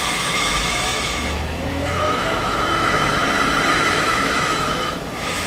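A man breathing slowly and deeply: one breath of about a second and a half, then a longer one of about three seconds, as a medium settles into trance before channeling.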